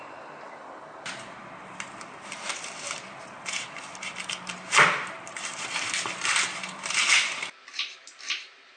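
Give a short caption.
Chef's knife slicing an onion on a wooden cutting board.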